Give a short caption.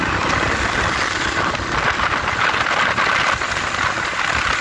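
Motorcycle engine running while riding, mixed with wind noise on the microphone.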